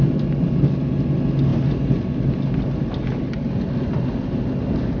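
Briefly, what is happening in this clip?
Airliner cabin noise from a Boeing 737-800 rolling along the runway after touchdown.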